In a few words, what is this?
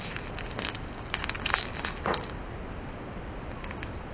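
candy wrapper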